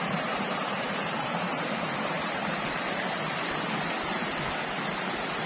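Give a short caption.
Small cascading waterfall and the stream below it: a steady rush of falling and running water.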